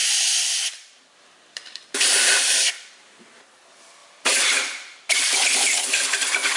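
Compressed-air blow gun blowing out the head bolt holes of an engine block, its nozzle pushed through a shop rag held over each hole: four short hissing blasts of air with pauses between, the last one about two seconds long.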